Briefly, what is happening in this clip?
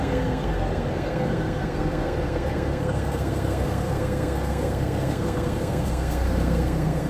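Wright-bodied Volvo single-deck bus heard from inside the passenger saloon while driving: a steady low engine and road drone with scattered knocks and rattles from the fittings, where the left-side seats and floor are loose and moving.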